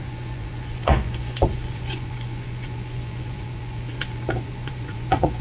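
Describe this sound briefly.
Handling noise from a wooden-framed snowshoe with an aluminum crampon binding being turned over on a workbench.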